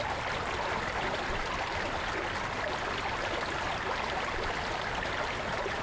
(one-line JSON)
{"title": "neoscenes: Medano Creek after the flashflood", "date": "2011-08-25 14:54:00", "latitude": "37.80", "longitude": "-105.51", "altitude": "2568", "timezone": "America/Denver"}